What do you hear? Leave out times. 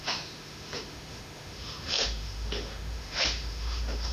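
Plush slippers stepping and scuffing on a tiled floor: irregular soft taps and clicks as the feet slip in and out of them.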